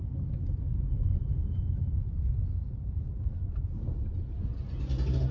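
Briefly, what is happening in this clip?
Inside a moving car's cabin: a steady low rumble of engine and road noise.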